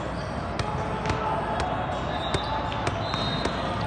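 Volleyballs being hit and bouncing on the court floors around a large hall with many courts: irregular sharp thuds about every half second to second, over steady crowd chatter.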